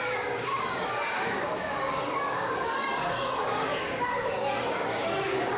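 Many children's voices talking and calling out at once, a steady, continuous babble of a crowd of children.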